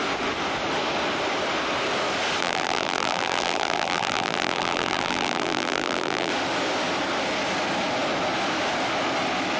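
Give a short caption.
AV-8 Harrier's Pegasus vectored-thrust turbofan running steadily as the jet hovers, a loud, even jet noise with no breaks.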